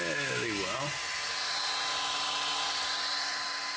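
3D printer's cooling fans running, a steady hiss with a faint steady hum. A short vocal sound falls in pitch in the first second.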